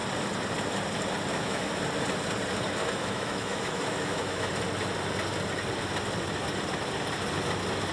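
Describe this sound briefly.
Kubota DC-70 rice combine harvester working in standing rice, its diesel engine and harvesting machinery running loud and steady under load.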